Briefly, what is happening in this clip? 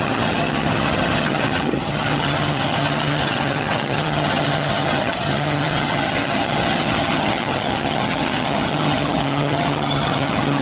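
Jeep Wrangler Rubicon engines running steadily as the Jeeps crawl along a muddy trail.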